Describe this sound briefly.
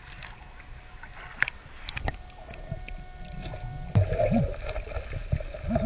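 Muffled underwater sounds: a few sharp knocks.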